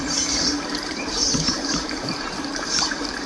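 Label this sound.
cicada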